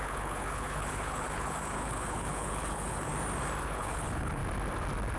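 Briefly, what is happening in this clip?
Paramotor engine and propeller running steadily at flying power right behind the pilot, its note shifting a little now and then with the throttle, with wind rumble on the microphone.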